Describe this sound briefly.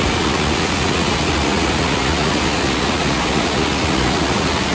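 Iguazu Falls and the white-water river in the gorge below, an even, unbroken rushing of falling and churning water.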